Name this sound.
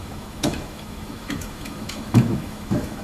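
hoist motor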